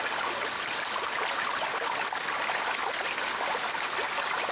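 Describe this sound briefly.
A small rocky stream flowing steadily, water splashing and trickling over a low cascade of stones into a pool.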